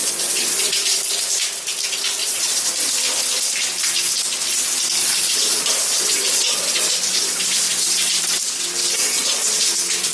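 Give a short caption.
Rain falling steadily: a dense hiss of countless drops with fine spattering ticks.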